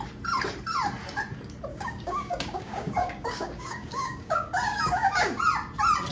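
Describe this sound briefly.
A litter of young Rhodesian Ridgeback puppies whimpering and squeaking while they feed from a shared bowl, with many short high calls overlapping.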